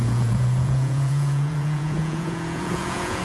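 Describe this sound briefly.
Mk4 Volkswagen Golf's 1.8T AUM turbocharged four-cylinder engine accelerating, heard from inside the cabin.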